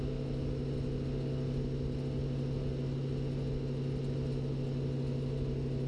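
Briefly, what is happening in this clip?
A 1971 American LaFrance Aero Chief fire truck's engine drones steadily at constant speed while the truck cruises down the road, heard from inside the cab with low road and wind rumble underneath. The pitch holds level throughout.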